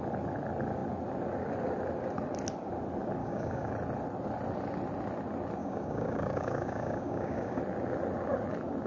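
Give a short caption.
Domestic cat purring steadily right against the microphone.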